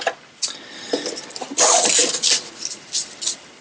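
Handling noise from unpacking board game pieces: short rustles, scrapes and clicks of cards and packaging, the loudest a rustle about two seconds in.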